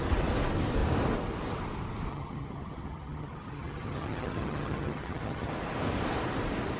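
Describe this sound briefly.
Ocean surf breaking and washing up a beach.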